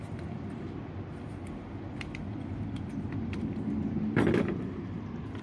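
Plastic car door lock actuators handled and knocked together, giving faint scattered clicks and a brief burst of louder clicks and rattles about three-quarters of the way through, over a steady low background rumble.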